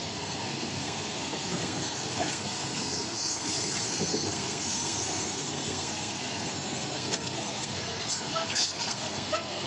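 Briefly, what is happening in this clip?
Covered box wagons of a freight train passing at high speed: a steady rumble of steel wheels on the rails, with clickety-clack over the rail joints and occasional sharper knocks.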